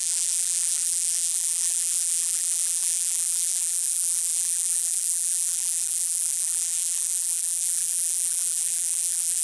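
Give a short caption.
Airbrush spraying paint: a steady, high hiss of compressed air rushing from the nozzle.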